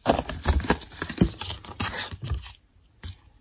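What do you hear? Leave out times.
Gloved hands handling things on a wooden cutting board.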